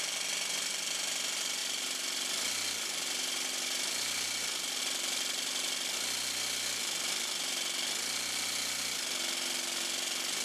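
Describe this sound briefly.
Cordless jigsaw cutting through tile.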